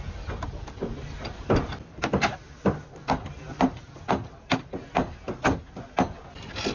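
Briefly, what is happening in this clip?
Hammer blows on wood.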